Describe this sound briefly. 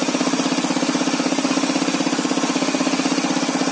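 MK5 rock drill boring a 110 mm hole in rock, its hammer striking rapidly in a steady, loud clatter.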